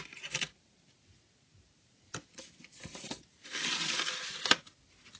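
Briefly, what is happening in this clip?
Plastic clicks and snaps of a CD jewel case being handled and opened, with short bursts of paper rustling as the booklet is taken out and unfolded. Each comes on its own, with quiet gaps between.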